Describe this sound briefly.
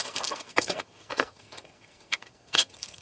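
Plastic packaging crinkling and rustling as it is handled, with irregular small clicks and taps from a plastic puck light being handled.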